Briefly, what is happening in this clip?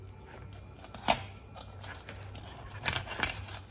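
Knife filleting a whole tuna on a plastic cutting board: irregular soft clicks, scrapes and wet tearing as the blade cuts the red flesh away from the bone and skin, over a steady low hum.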